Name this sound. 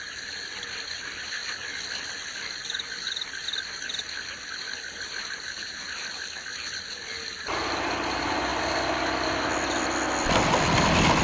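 engine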